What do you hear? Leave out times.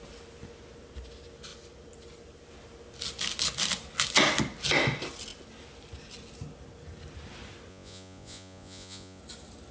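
Sliced ginger being washed by hand in a stainless mesh strainer set in a bowl of water.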